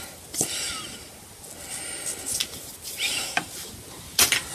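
Small cosmetic tubes clicking against a wooden tabletop as they are handled: three sharp clicks spread a second or two apart, with faint handling rustles between.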